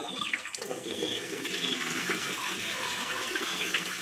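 Water running and splashing steadily into a stainless steel sink as fresh fish and then rice are rinsed by hand.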